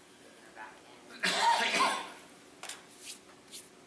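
A person coughs, a loud double cough about halfway through. A few faint, sharp clicks follow near the end.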